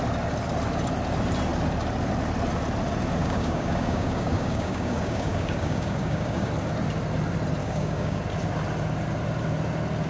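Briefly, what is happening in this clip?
Deutz-Fahr Agrolux 80 tractor's diesel engine running steadily under load as it drives a Shaktiman Tusker rotavator mulching banana stalks.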